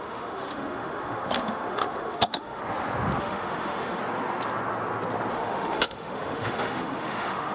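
Sharp clicks and knocks of a camper's front storage box being unlocked, unlatched and its lid lifted: a few clicks around one and a half seconds in and another about five and a half seconds in. Steady outdoor background noise underneath.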